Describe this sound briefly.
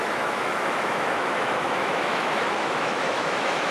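Ocean surf breaking on a sandy beach.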